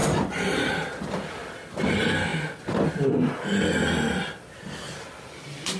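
Heavy, laboured breathing from a wrestler: several long noisy breaths in and out. A sharp knock comes about two and a half seconds in and another near the end.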